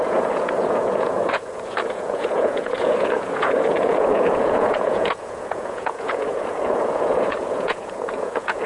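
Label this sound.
skateboard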